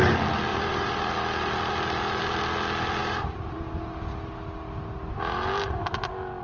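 Jaguar XKR-S's supercharged V8 running hard at a steady pitch on the straight, then falling away sharply about three and a half seconds in. Near the end a short swell with a few sharp cracks, then it fades out.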